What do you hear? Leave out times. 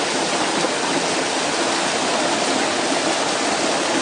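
Mountain stream pouring over a small rocky cascade between boulders, a steady, even rush of water.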